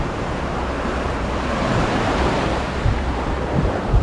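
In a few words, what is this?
wind and waves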